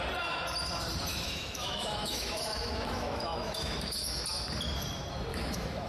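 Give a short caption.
Basketball game sounds in a large hall: a ball bouncing on the wooden court, with players' shouts and calls, all echoing.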